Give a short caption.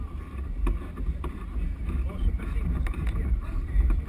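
Wind buffeting the camera's microphone.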